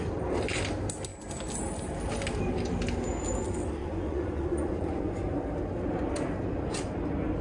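Clicks and metallic clinks from the jammed token mechanism of a self-serve car wash coin box being worked by hand. The sharpest clinks, with a brief metallic ring, come about a second in, over a steady low rumble.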